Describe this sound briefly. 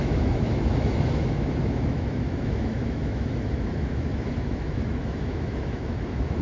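Sea surf breaking over shoreline rocks.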